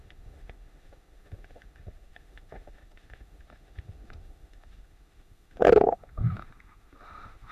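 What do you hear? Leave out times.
Muffled underwater sound picked up by a submerged camera.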